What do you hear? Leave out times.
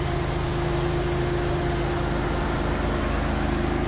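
Truck engine running steadily at idle, a constant hum.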